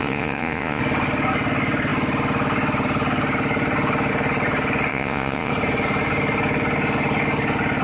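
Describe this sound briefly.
Single-cylinder stationary diesel engine running steadily under load, driving a rotary drum sieve for shredded coconut coir.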